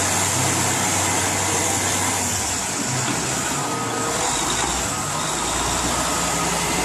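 Diesel engines of heavy earthmoving machines, a wheel dozer and a crawler bulldozer, running with a steady low hum under a dense mechanical noise; the engine note shifts lower about two and a half seconds in.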